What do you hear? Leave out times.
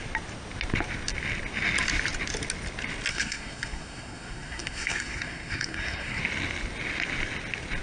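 Rustling of brushwood and a forest floor underfoot, with scattered sharp snaps and cracks of dry twigs and sticks as someone moves about and handles cut branches.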